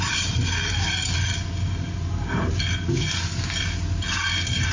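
Whole black peppercorns being dry-roasted in a nonstick frying pan and stirred with a silicone spatula: the spatula scraping the pan and the peppercorns rolling and ticking across it.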